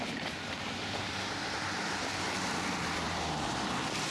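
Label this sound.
wind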